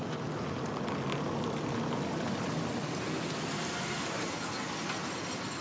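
Ford Mondeo driving slowly over cobblestones and pulling up, a steady rumble of tyres on the cobbles and engine that eases off near the end as the car stops.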